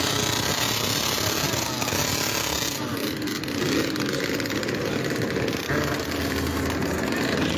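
Engines of several small minicross motorcycles running and revving together at the start gate, with a dense steady noise underneath.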